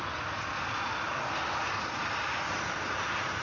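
A train crossing a steel truss bridge, heard from inside the coach: a steady, loud rumble of wheels and passing air.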